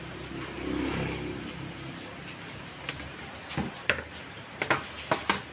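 Steady heavy rain falling on a puddled yard. About a second in, a low rumble swells and fades, and near the end there are a handful of sharp clicks.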